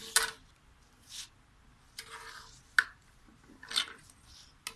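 A sheet of paper and a plastic ruler being shifted about on a table: scattered brief rustles and scrapes, with two sharp taps about half a second and three seconds in.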